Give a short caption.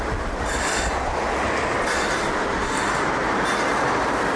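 Steady rushing street-traffic noise with a low rumble, with a few faint ticks on top.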